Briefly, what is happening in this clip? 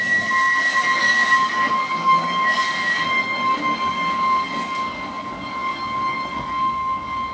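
Manx Electric Railway electric tramcars running on the track.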